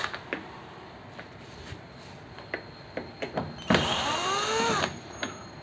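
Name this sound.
electric screwdriver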